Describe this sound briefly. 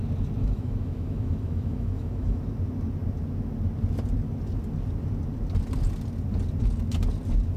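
Car engine and road noise heard from inside the cabin.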